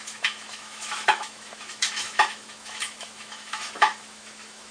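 Irregular light clicks and scrapes of a bundle of stepper-motor wires and their plastic connectors being pushed through the 3D printer's frame, about eight in the space of five seconds.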